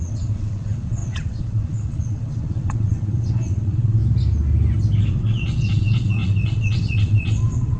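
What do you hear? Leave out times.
Baya weavers chirping and chattering in many short high notes and quick twittering runs.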